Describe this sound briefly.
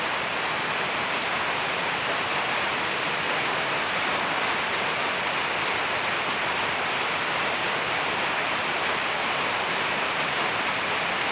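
Heavy rain falling steadily on forest trees and broad leaves, a dense, even hiss.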